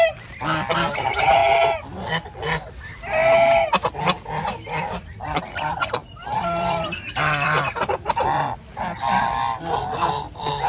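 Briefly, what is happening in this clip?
Domestic geese honking over and over in short calls, with many quick clicks and taps between the calls.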